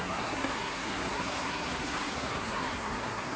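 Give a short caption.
Steady rushing outdoor noise.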